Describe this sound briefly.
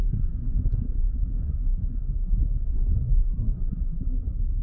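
A car's steady low engine and road rumble heard from inside the cabin while driving slowly.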